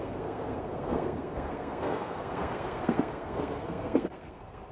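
Train running on rails: a steady rumble with occasional clunks of the wheels passing over rail joints. The sound drops to a lower level about four seconds in.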